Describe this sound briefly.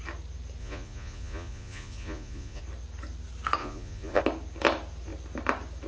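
Close-up crunching and chewing of a hard, dry red-and-black bar, bitten and chewed right at a lapel microphone. Irregular sharp crunches.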